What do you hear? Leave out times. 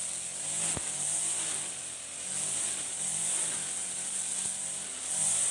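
Backpack brush cutter with an Ogawa GX35 four-stroke engine running at cutting speed, spinning a 2.4 mm nylon line through tall grass.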